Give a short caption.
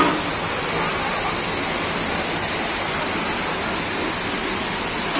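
Steady rushing noise of fast-flowing floodwater.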